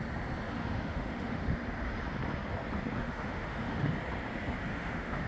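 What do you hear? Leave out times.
Steady wind noise buffeting the microphone, with a Bombardier Flexity 2 tram pulling away from the stop underneath it.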